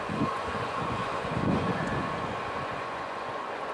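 ICF passenger coaches of an express train running away down the track: wheels rumbling on the rails under a steady high ringing tone, with a few dull knocks about a half and one and a half seconds in.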